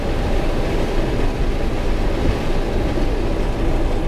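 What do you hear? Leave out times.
Combine harvester running steadily while shelling corn: a dense, even mechanical noise with a faint steady hum.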